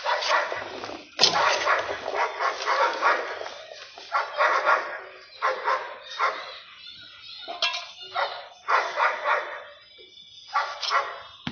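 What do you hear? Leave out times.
A dog barking again and again, in short bursts with brief pauses between them.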